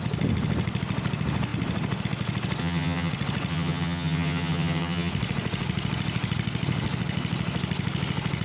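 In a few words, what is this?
boat engine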